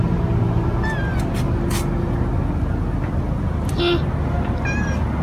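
Grey tabby cat meowing: three short meows, about a second in, about four seconds in and about five seconds in.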